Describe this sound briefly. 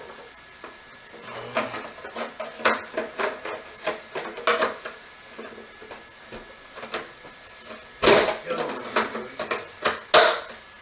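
Molded plastic parts of a Step2 toddler chair being handled and fitted together, a scatter of light clicks and knocks.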